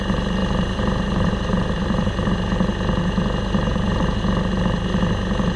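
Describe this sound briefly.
Diesel engine powering a circle sawmill, running steadily at an even speed with no cut being made.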